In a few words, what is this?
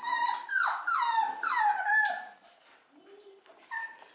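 puppy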